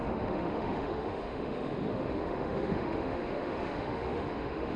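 Gulf surf washing onto the beach in a steady rush, with wind on the microphone.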